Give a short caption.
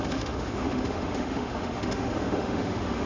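Yamaha golf cart driving along a gravel lane: a steady running noise, with tyres crunching over the gravel and occasional short rattles.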